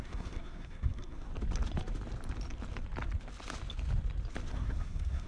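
Mountain bike rolling fast over a stony, leaf-covered forest trail: tyres crunching over loose stones and dry leaves with many irregular clicks and knocks as pebbles are struck and the bike rattles, over a steady low rumble.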